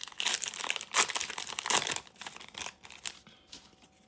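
Foil Pokémon booster pack wrapper crinkling as it is handled and opened: a dense run of crackles for the first three seconds or so, then a few softer rustles.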